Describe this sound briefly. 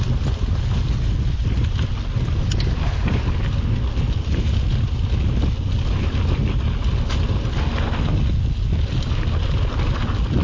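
Wind rumbling on a chest-mounted camera microphone during a mountain-bike ride, with tyre noise and scattered knocks and rattles from the bike on rough trail.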